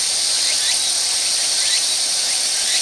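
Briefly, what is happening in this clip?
Insects chirring in grassy vegetation.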